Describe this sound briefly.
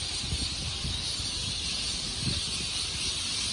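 Evening street ambience: low rumble of passing cars under a steady, high-pitched hiss.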